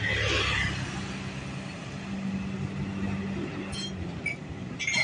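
Tour bus engine running steadily as the coach approaches at low speed, with a short hiss about half a second in and a few sharp clicks near the end.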